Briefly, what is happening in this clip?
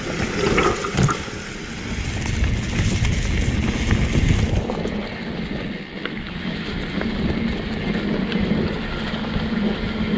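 Mountain bike descending a dirt singletrack: tyres rolling and scrubbing over dirt and the frame rattling.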